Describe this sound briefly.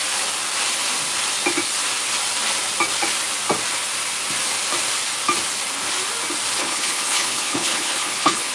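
Sliced yellow onions sizzling steadily in olive oil in a stainless steel pan, stirred with a wooden spatula that clicks and scrapes against the pan now and then. The onions are being sautéed until they turn translucent.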